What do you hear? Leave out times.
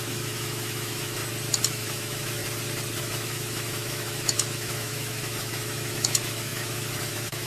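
Small engine-driven water pump running steadily at an even pitch.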